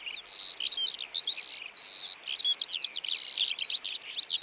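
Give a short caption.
Insects stridulating in a steady high-pitched hiss, with a bird twittering in rapid chirps over it throughout.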